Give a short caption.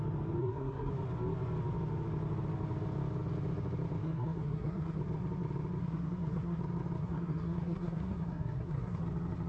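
Arctic Cat M8 snowmobile's two-stroke engine running at a steady pitch.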